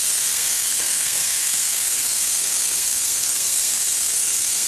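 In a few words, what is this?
frying pan sizzle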